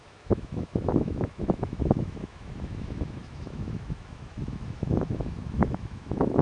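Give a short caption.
Wind buffeting the microphone in irregular gusts.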